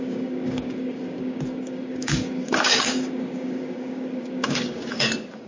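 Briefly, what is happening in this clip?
Clear plastic film crinkling and tearing as it is peeled off a small plaster treasure-chest block, with light clicks and taps of fingers on the plaster.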